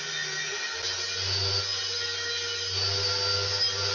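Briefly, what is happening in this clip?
Table saw running steadily.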